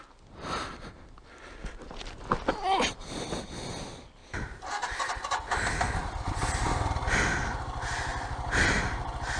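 Royal Enfield Himalayan's single-cylinder engine started about halfway through, then idling steadily with an even beat.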